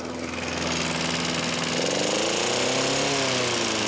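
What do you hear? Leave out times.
Hecht DG450 petrol lawn mower's 135 cc engine running steadily just after a pull start.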